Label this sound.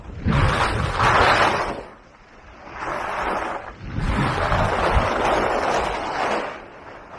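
skis on snow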